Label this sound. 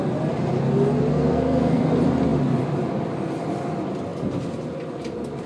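bus engine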